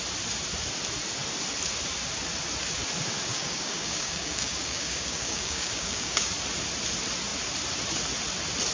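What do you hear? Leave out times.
Steady rushing outdoor background noise with a thin high whine running through it and a few faint ticks; no animal calls stand out.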